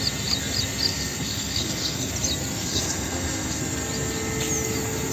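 A small bird chirping in a quick series of short, high notes, about three or four a second, that stops about two and a half seconds in, with a few single chirps later. Under it runs a steady outdoor background hiss and the faint, steady hum of a small hovering quadcopter drone.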